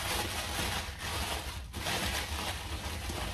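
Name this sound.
tissue paper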